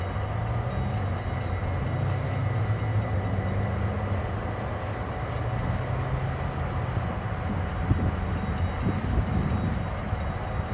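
Electric locomotive-hauled train approaching in the distance: a steady low rumble and hum. Wind gusts on the microphone near the end.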